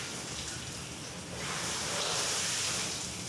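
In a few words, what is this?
water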